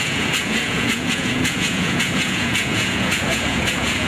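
Gourd rattle (maraca) shaken in a steady rhythm, about two sharp rattling strokes a second, over a steady low hum.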